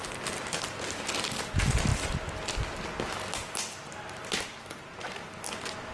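Plastic courier mailer bag being handled and shifted about: crinkling rustles with scattered sharp taps, and low thuds about one and a half seconds in and again near the end.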